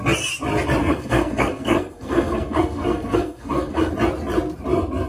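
Piglets squealing loudly in rapid, unbroken repeated squeals: the distress squeals of piglets being caught and held.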